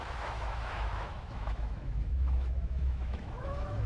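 Skis sliding and scraping over wet, slushy spring-like snow, with wind buffeting the helmet camera's microphone as a low rumble. A brief voice sound comes in near the end.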